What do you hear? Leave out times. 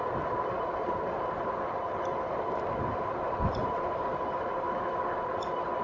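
A 2018 Rad Power Bikes RadMini electric bike riding along at a steady speed: a steady hum with a faint even whine, with a few faint ticks scattered through it.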